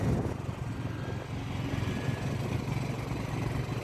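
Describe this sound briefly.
Motorcycle engine running steadily while riding, with wind and road noise.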